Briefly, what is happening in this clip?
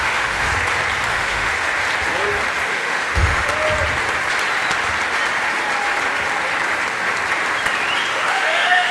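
Audience applause, a dense steady clapping that holds at one level without letting up.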